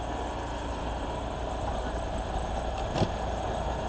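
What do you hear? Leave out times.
Truck engine idling steadily while warming up.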